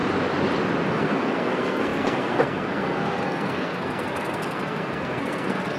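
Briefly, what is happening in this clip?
Steady street traffic noise.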